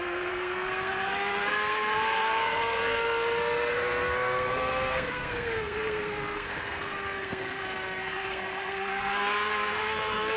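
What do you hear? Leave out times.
Kawasaki ZXR400's inline-four engine at racing speed, heard from the bike itself.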